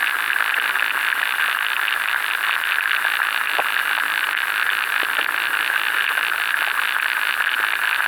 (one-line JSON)
{"title": "Jūrmala, Latvia, listening to river Lielupe", "date": "2020-07-21 14:30:00", "description": "underwater life in river Lielupe", "latitude": "56.97", "longitude": "23.77", "altitude": "2", "timezone": "Europe/Riga"}